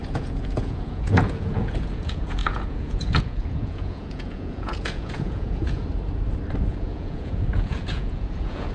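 Scattered sharp knocks and clicks, about half a dozen, from fishing rods and reels being handled in a small wooden boat, over a steady low rumble.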